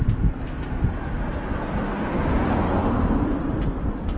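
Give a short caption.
Wind rumble and buffeting on an action camera's microphone while cycling uphill, with faint scattered clicks. A motor vehicle passes on the road.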